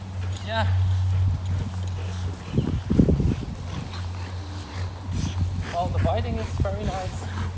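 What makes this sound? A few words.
dog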